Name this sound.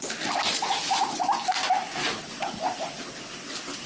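guinea pig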